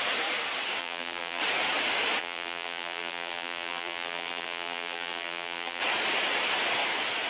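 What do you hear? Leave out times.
Krimml Waterfalls, the glacier-fed Krimmler Ache plunging over rock: a loud, steady rush of falling water and spray, shifting slightly in level a few times.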